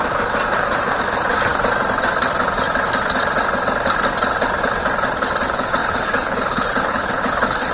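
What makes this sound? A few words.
moped engine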